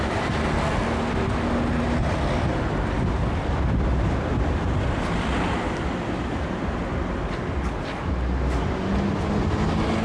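Road traffic noise with wind on the microphone; a car passes close near the end, the loudest moment, its engine hum standing out.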